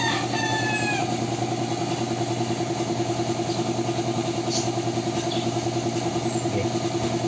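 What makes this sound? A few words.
rooster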